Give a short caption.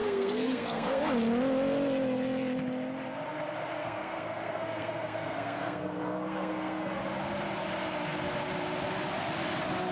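Off-road race cars' engines revving hard at racing speed, the pitch repeatedly rising and falling with throttle and gear changes as the cars pass.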